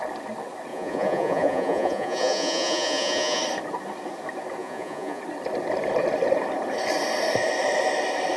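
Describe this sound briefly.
Scuba diver breathing through a regulator underwater.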